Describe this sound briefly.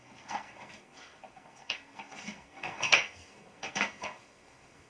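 Light, scattered clicks and rustles of hands working the wires at a ceiling electrical box.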